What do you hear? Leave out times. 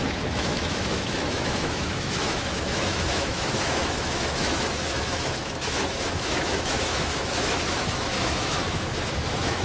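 Steady low road and engine rumble inside a car at highway speed.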